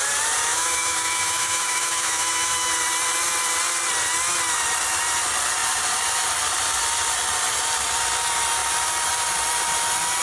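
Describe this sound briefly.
Ryobi RCS36X3550HI 36V brushless cordless chainsaw with a 14-inch bar cutting through a log about 19 cm thick: a steady electric motor whine with the chain chewing wood.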